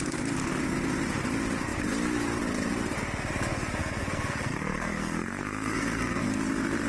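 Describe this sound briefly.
Dirt bike engine being ridden, its pitch rising and falling over and over with the throttle as the rider climbs and eases off.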